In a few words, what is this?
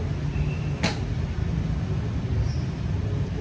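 golf shot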